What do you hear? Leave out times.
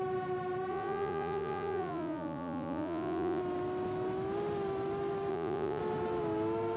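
Four-inch FPV quadcopter's HGLRC 1303.5 4500kv brushless motors and props whining steadily in flight.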